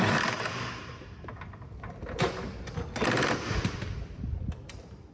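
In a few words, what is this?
impact wrench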